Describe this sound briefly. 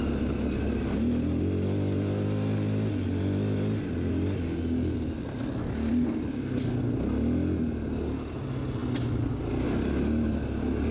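ATV engine running under way, heard from the rider's seat, its pitch stepping down and up several times as the throttle changes.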